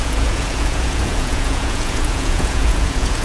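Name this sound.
rain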